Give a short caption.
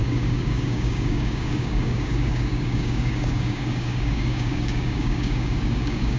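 Steady low drone inside a Boeing 787 Dreamliner's cabin as the airliner taxis with its engines at idle, holding the same level throughout, with a few faint ticks.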